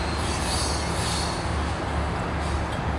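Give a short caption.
Amtrak Surfliner passenger train pulling away, its bilevel cars rumbling steadily over the rails and fading slightly.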